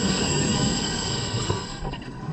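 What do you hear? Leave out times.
Scuba regulator breathing heard underwater.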